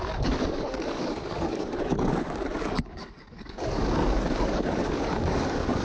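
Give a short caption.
Snowboards sliding and scraping over icy, crusted snow with riders sitting on them, a steady rushing noise mixed with wind on the microphone.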